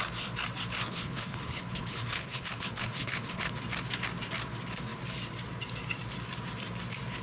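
Close-up scratchy rubbing, a fast run of short rasping strokes, several a second, like light sawing or filing.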